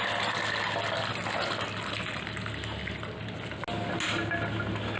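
Soaked peanuts and their salted water poured into a steel colander, the water draining through into the pot below and fading to a low trickle after about two seconds. One sharp knock about four seconds in.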